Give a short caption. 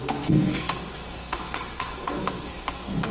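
Chalk clicking and tapping against a chalkboard while writing, as a quick, irregular run of sharp little taps.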